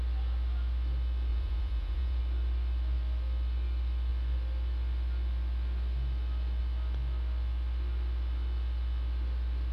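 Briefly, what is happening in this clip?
A steady, unbroken low electrical hum, with a faint hiss above it.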